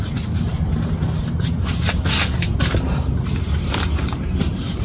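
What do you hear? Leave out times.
A deflated Mr. Young air mattress being rolled up and pressed down by hand, its plastic skin crinkling and rustling with many scattered crackles as the last air is squeezed out toward the valve.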